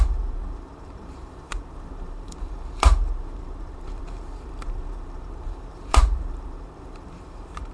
Sound effects > Objects / House appliances
GAMEVideo-Blue Snowball Microphone, MCU Nintendo, DS, Console, Open, Close Nicholas Judy TDC
A Nintendo DS console opening and closing.
Blue-brand, foley, open